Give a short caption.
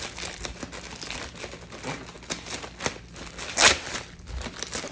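Thin plastic poly mailer bag crinkling and rustling as it is handled and its plastic pulled and stretched by hand.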